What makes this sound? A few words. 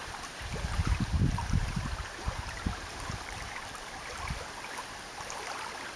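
wind and water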